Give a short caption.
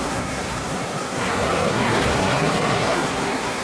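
Small waves breaking and washing on the shore, the rush swelling and fading slowly in long surges.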